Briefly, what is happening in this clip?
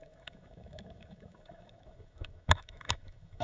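Muffled underwater sound.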